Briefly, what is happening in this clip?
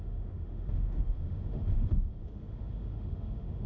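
Car rolling slowly at low speed, heard from inside the cabin: a steady low engine and road rumble.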